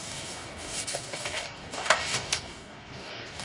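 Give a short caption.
Handling noise as a cookbook is opened and propped on a metal cookbook stand on a granite countertop: paper rustling and a few light knocks.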